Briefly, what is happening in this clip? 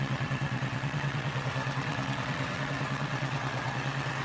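Kawasaki Vulcan 1700 Vaquero's 1,700 cc V-twin idling steadily, freshly started.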